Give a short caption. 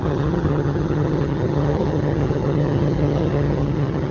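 Twin jet engines of a Boeing 737 airliner at taxi power, a steady low rumble as the aircraft rolls slowly along the apron.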